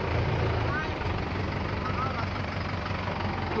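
Tractor diesel engine running steadily, heard close up from the tractor itself; its low note eases a little about a second in.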